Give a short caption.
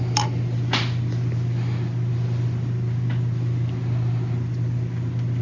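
A glass test tube clinks lightly against the glass beaker a few times as it settles into the hot-water bath.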